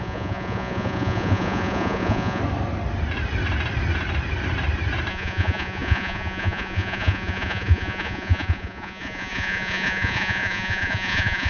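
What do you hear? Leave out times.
CrossCountry InterCity 125 (HST) passing at speed through a station.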